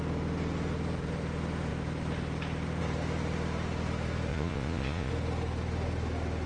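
Car engine running steadily, a low drone at unchanging pitch.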